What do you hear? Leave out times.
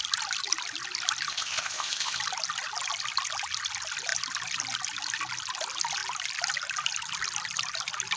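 Shallow stream trickling and babbling over small rocks: a steady, dense patter of many tiny splashes.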